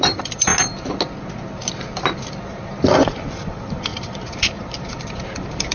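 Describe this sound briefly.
Small metal parts clicking and clinking as a hand tool is handled and worked.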